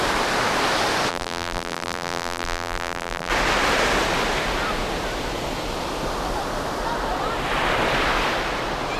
福隆海水浴場, New Taipei City - Beach